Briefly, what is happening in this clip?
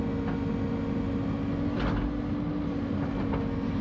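Excavator diesel engine running steadily while digging, with scattered sharp knocks and clatter through it.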